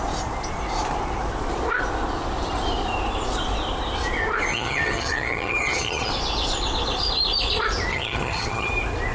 Rte de L’Ia, Motz, France - oiseaux et grenouilles
Base de loisir de Motz chants d'oiseaux coassements de grenouilles il y en a même une qui bondit sur la vase, quelques passages de voitures et d'un train en direction de Seyssel.
Auvergne-Rhône-Alpes, France métropolitaine, France, 16 June 2022